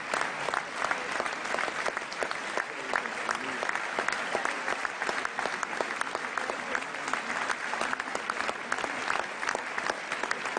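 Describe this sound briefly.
A large theatre audience clapping in a long, steady ovation.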